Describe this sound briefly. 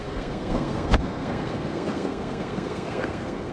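Sea washing against a rocky shore with wind buffeting the microphone, a steady rushing noise.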